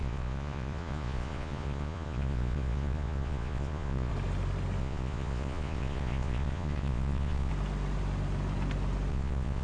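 Fishing boat's engine running steadily at a constant speed, a low, even hum.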